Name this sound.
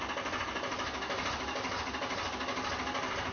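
tractor engine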